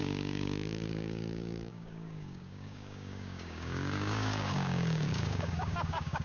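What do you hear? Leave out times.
Honda CRF110 pit bike's small four-stroke single-cylinder engine revving hard. Its pitch climbs and drops again and again as it accelerates and shifts, in five or six loud swells that fade between passes.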